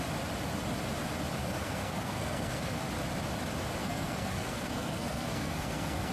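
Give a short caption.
Rapids and a small waterfall on a rocky river in spate, the fast foaming water rushing steadily over the rocks.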